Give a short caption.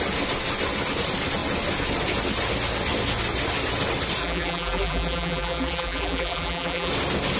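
Steady rushing of a waterfall: a continuous, even hiss of falling water.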